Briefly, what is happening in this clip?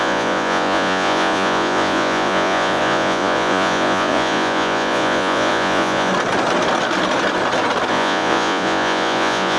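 SXA55 CNC H-beam bevelling machine running, a loud, steady mechanical noise with no pauses.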